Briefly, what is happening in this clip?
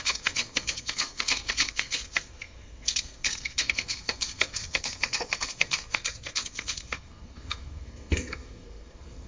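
Plastic trigger spray bottle squeezed over and over, misting water onto soil in coir seed pots.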